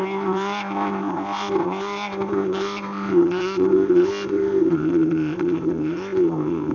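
Daewoo Tico's three-cylinder engine held at high revs through its tuned exhaust, with the pitch wavering up and down about twice a second as the throttle is worked.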